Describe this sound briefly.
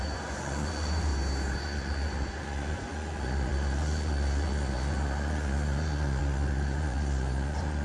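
Airport ramp noise.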